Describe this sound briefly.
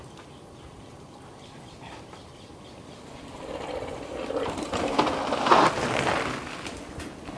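Mountain bike coming down a rocky dirt trail and passing close by: tyres crunching over dirt and rock with scattered clicks and knocks.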